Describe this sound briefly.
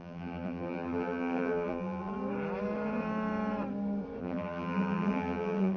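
A herd of beef cattle mooing and bawling without pause, many calls overlapping.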